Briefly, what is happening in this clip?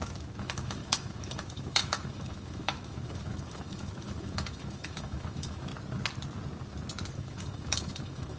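Wood fire crackling: scattered sharp pops and snaps over a steady low rumble.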